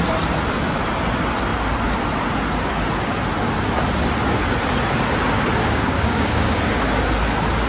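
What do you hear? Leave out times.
Busy city street traffic: a steady wash of vehicles running past.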